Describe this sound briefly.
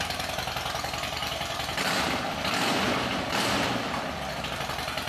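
2012 Harley-Davidson Switchback's Twin Cam 103 V-twin idling through aftermarket Python exhaust pipes.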